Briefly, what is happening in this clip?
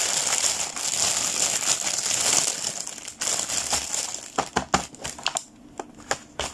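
Clear plastic toy packaging crinkling under handling fingers, in dense crackly runs with short quiet gaps, mixed with light clicks and taps of hard plastic toy pieces.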